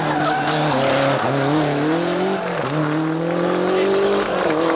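Group A Lancia Delta rally car's turbocharged four-cylinder engine accelerating hard out of a corner. The revs climb and drop sharply three times as it shifts up through the gears.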